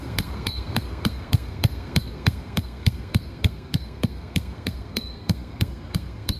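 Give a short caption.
A metal tent peg being hammered into gravelly ground.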